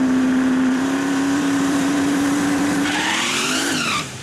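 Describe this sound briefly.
Drag-racing Pontiac Firebird's engine held at a steady high rpm on the starting line.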